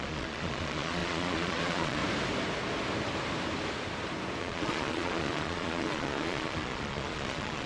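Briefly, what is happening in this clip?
Waves and strong wind rushing around a sailboat under way in rough seas, with wind buffeting the microphone: a loud, continuous rush that swells and eases slightly.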